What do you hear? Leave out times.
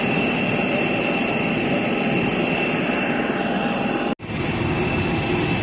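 Jet aircraft running on the apron: a loud, steady rushing noise with several high-pitched whining tones held throughout.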